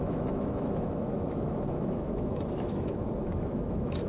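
Steady road and engine noise inside the cab of a pickup truck driving along a paved road.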